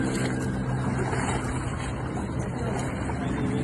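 A steady low hum over an even rushing noise.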